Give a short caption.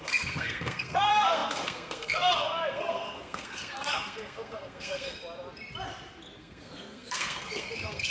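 Badminton play echoing in a large gym hall: repeated sharp racket hits on a shuttlecock and footfalls on the wooden court, over a steady background of many voices.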